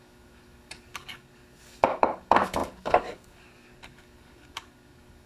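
Needle-nose pliers clicking against a capacitor lead and a metal solder terminal as the wire is bent back around it. There are a few light metallic clicks about half a second in, then a louder cluster of clicks and scrapes between about one and a half and two and a half seconds in, over a faint steady hum.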